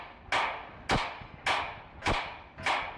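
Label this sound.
hammer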